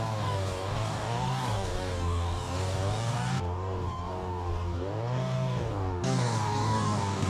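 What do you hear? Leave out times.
Gas string trimmer (weed whacker) running while cutting tall grass and weeds, its engine speed rising and falling again and again as the throttle is worked.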